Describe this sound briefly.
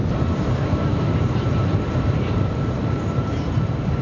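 Cabin noise of the Shanghai Transrapid maglev train running at about 417 km/h: a steady low rumble of air and running noise.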